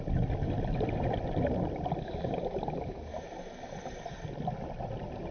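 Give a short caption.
Scuba diver breathing through a regulator underwater, three breaths: each inhalation is a short hiss, and each exhalation a longer rumbling rush of exhaust bubbles.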